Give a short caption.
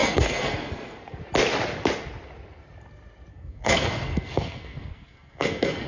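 Weco Bloody Mary, a 12-shot 20 mm consumer firework battery (cake), firing: a long run of sharp bangs and crackles as its shots go up and burst.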